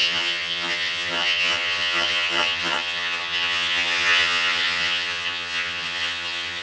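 Finely chopped onion sizzling in hot mustard oil in a kadhai, stirred with a spatula that scrapes across the pan. The sizzle is loudest at the start and slowly eases off.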